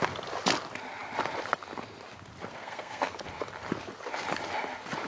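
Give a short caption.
Footsteps of a person walking at a steady pace on a dry, sandy dirt track, each step a short crunch on the grit.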